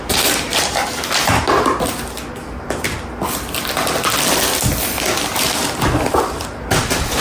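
Plastic packaging rustling and crinkling in irregular bursts as a bagged toolkit and a plastic-wrapped rolled diamond-painting canvas are handled and lifted out of a long cardboard box, with a few light knocks of the box.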